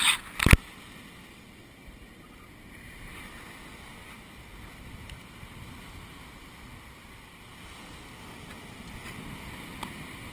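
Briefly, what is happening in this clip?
Steady wash of surf and wind.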